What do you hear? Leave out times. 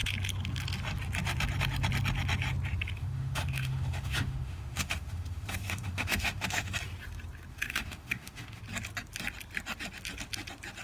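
Hand-scraping and rubbing on a carved cherub relief: a steady run of small scratchy strokes as the finishing details are worked by hand.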